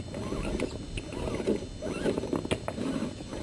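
An Axial SCX10 1:10 scale RC rock crawler working over loose rocks: scattered sharp clicks and knocks as the rocks shift and clatter under its tyres, over an uneven low rumble.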